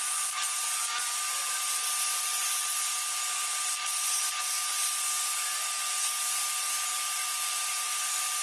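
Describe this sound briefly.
Plasma cutter torch on a CNC cutting table cutting a plate out of sheet steel: a steady hiss of arc and air with two thin steady tones through it. There are a few sharp clicks in pairs.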